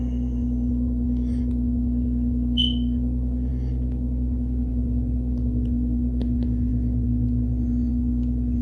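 Steady low electrical-sounding hum with a constant tone, and a brief high chirp about two and a half seconds in.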